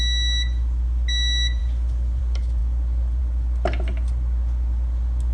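Multimeter continuity beeper sounding as the probe bridges a key-fob switch's contacts, showing that the circuit is closed. It gives a steady high beep that cuts off just under half a second in, then a second short beep about half a second later. A steady low hum runs underneath.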